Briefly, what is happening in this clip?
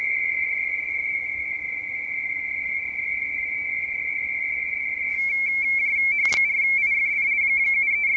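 RTTY (radioteletype) signal from an Icom IC-7600 transceiver on the 17 m band.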